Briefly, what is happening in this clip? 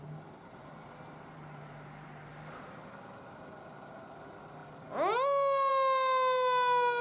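Fire engine idling with a steady diesel hum.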